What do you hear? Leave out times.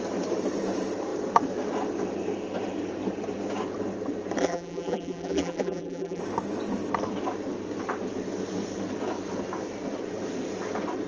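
Siemens iQ WIQ1430 front-loading washing machine turning a full wash load in its drum during an Easy Care prewash.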